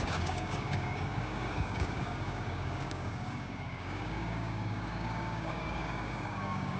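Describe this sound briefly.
John Deere tractor's diesel engine running under load while pulling a mouldboard plough through dry soil.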